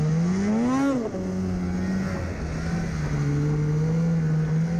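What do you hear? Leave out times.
Polaris snowmobile engine revving up and down as the throttle is worked.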